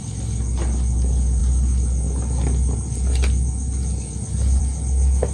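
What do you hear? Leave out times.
Crickets chirping in a steady high trill, over a low rumble and a few faint clicks.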